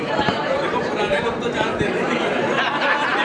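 Chatter of several voices talking over one another, steady and fairly loud.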